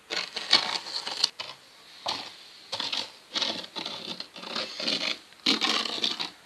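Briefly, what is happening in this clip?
A plastic toy horse figure tapped and scraped across a gritty, sand-like surface in irregular scuffs and taps as it is moved through a gallop and a jump.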